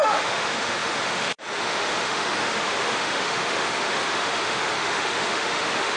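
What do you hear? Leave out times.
Steady rushing noise like running water, broken by several brief gaps.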